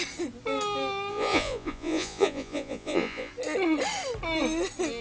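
Several people's voices praying aloud at once, mixed with crying, with a long wavering cry about half a second in.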